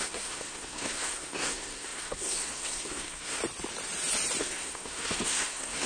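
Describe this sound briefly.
Footsteps of hikers on a muddy dirt trail through tall grass, irregular steps, over a steady high-pitched hiss.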